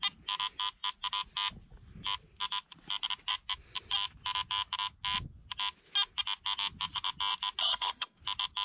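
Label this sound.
metal detector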